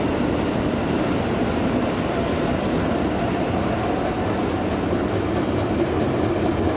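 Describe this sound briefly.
Electric commuter train pulling into a station platform: a steady rumble of wheels on the rails.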